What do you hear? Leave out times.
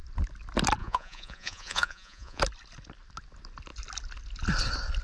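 Water splashing and sloshing against a kayak.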